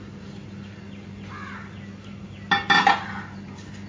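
Metal clinks of a pressure cooker and its lid being handled as the cooker is opened: a quick cluster of three ringing clinks about two seconds in, then one more near the end, over a steady low hum.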